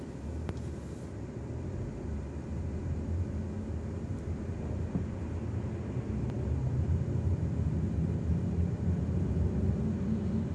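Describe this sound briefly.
Car engine and road rumble heard from inside the cabin, a low, steady rumble that grows gradually louder as the car pulls away and gathers speed.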